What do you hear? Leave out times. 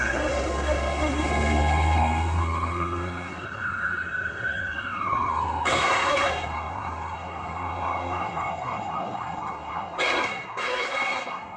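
Jelcz 422 fire engine's siren moving off: a stepped two-tone hi-lo pattern.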